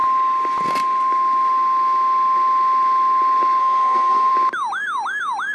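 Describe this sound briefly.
NOAA Weather Radio tornado warning alert coming from a RadioShack weather radio's speaker. A short burst of data tones comes first.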